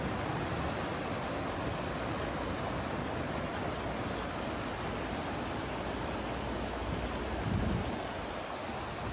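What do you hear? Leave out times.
Snowmelt waterfall plunging down a sandstone cliff: a steady, full rush of falling water and spray.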